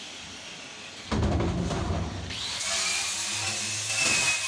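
Electric angle grinder with a wire cup brush scrubbing the steel wall of an ice block can, a scraping hiss over a thin high motor whine. About a second in it suddenly gets louder and rougher for about a second, then settles into steady running.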